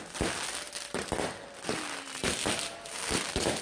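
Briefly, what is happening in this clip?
Fireworks going off overhead.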